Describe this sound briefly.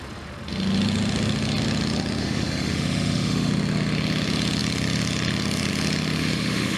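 Boeing Stearman biplane's radial engine turning its propeller at low power.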